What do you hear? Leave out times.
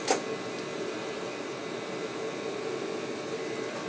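Hand tools and parts clinking against metal on a truck's underside.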